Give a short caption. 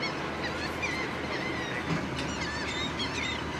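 A flock of gulls calling over the water, many short squawks overlapping, over the steady drone of the tour boat's engine.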